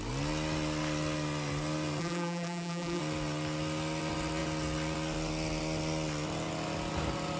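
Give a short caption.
Chainsaw running at full throttle, cutting tree limbs.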